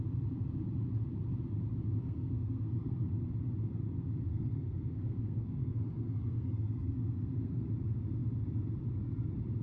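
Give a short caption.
Steady low drone of an airliner's jet engines and rushing airflow, heard inside the passenger cabin in flight.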